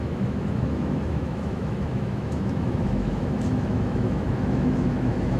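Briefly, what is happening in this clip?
Onboard running noise of a Vlocity diesel multiple unit: a steady engine and wheel-on-rail rumble.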